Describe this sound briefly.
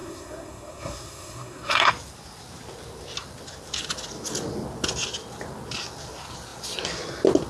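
Wrench loosening the bolts of a truck's front hub actuator bracket: faint scraping and rubbing with three sharp clicks.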